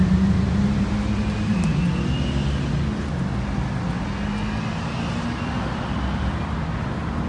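A motor vehicle's engine running, a low steady hum that slowly fades away as it moves off.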